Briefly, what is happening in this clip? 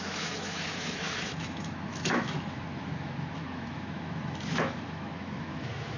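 Kitchen prep sounds.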